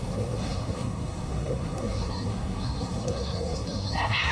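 Outdoor background of a steady low rumble with small birds chirping faintly throughout, and a short, louder bird call about four seconds in.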